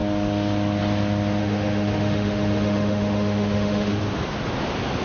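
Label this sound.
ship horn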